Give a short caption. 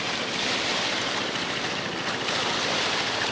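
Training ship Yuge Maru passing close: a steady low engine drone with rushing water noise, growing gradually louder as the ship comes nearer.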